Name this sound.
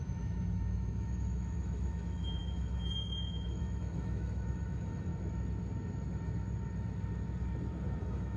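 freight train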